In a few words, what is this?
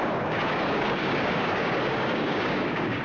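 battle noise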